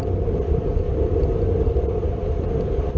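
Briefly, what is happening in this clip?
Steady rush of wind over the microphone of a road bike ridden at race speed, mixed with constant tyre and road noise.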